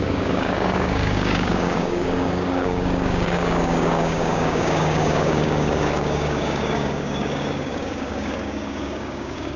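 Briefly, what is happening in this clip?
Eurocopter Tigre attack helicopter flying a display: rotor chop with a high twin-turboshaft whine.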